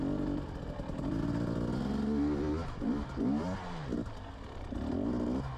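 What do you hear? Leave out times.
KTM 250 EXC two-stroke dirt bike engine revving up and down over and over, its pitch rising and falling with each blip of throttle as the bike works over rocky ground.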